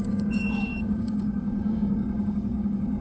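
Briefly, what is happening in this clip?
Bass boat's outboard motor running steadily at speed, a constant even drone.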